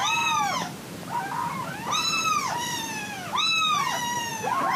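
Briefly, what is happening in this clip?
Several three-week-old colourpoint kittens mewing over and over while being picked up and handled.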